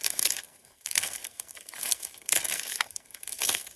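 Footsteps crunching over a carpet of dry reed stalks, the brittle stalks crackling and snapping in a burst with each step, about two steps a second.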